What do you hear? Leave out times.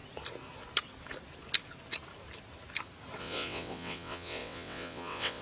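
Close-up eating of grilled fish.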